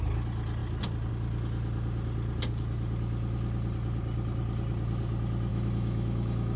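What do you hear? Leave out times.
Compact tractor engine running steadily as its front-end loader bucket dumps soil into a metal raised bed, with a few sharp ticks over the hum.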